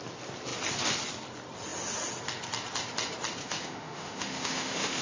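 Scissors snipping and cutting through the taped plastic wrapping of a parcel, with crinkling and rustling. A brief hiss comes about two seconds in, followed by a run of small clicks.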